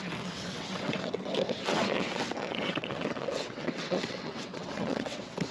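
Irregular scraping, rustling and clicking of a screwdriver and hands working at a motorcycle's leather passenger backrest and seat. A steady low hum runs underneath and stops about two seconds in.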